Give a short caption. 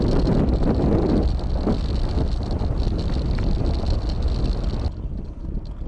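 Mountain bike ride heard from the bike.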